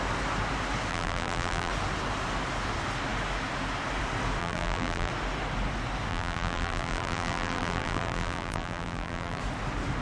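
Steady wind rumble on the microphone over a continuous outdoor hiss of waterfront ambience.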